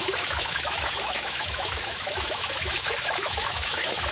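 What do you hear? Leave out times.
Water trickling and pouring.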